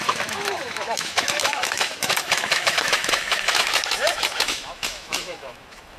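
Airsoft guns firing, a dense, irregular run of sharp snapping shots several a second, with voices among them. The loudest shot comes just over half a second in, and the firing fades out near the end.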